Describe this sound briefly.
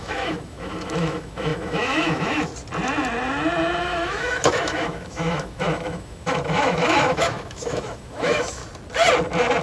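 Axial UMG10 RC rock crawler's electric motor and geared drivetrain whining in short stop-start throttle bursts.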